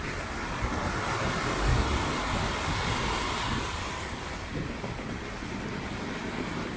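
Traffic on a rain-soaked city street: tyres hissing on wet asphalt, swelling between about a half and three and a half seconds in and then easing off, over a steady low traffic rumble.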